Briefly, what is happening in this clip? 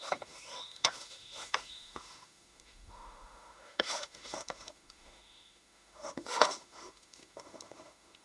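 Wooden spoon stirring pork and banana-stem stir-fry in a metal wok, with repeated knocks and scrapes against the pan.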